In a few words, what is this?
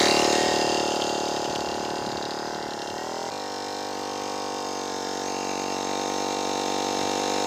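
tractor engine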